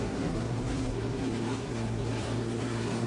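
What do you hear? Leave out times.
Small boat's motor running steadily under way, with wind and water noise.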